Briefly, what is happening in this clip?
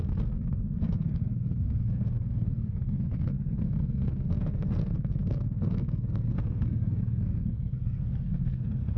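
Motorcycle engine running under way.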